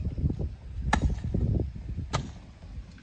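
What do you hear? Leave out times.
A steel shovel working a pile of gravel.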